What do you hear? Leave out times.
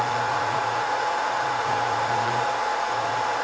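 Hot-air blowers of a Scotle IR360 BGA rework station running steadily through a reflow profile: a constant blowing rush with a steady whine.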